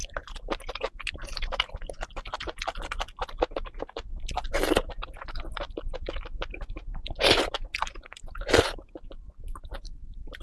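Close-miked eating of braised beef marrow bones: crunching and chewing on gristly cartilage and marrow, with many small wet mouth clicks. A few louder, longer mouth sounds come about four and a half, seven and a half and eight and a half seconds in.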